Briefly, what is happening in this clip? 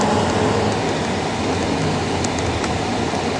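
Engine and road noise inside a moving vehicle, a steady rush.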